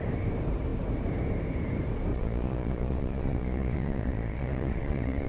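Steady road and wind noise from a moving vehicle, with a faint constant high whine.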